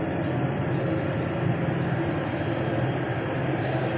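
Steady drone of running machinery, with several low hum tones and no change in level. A light click comes near the end.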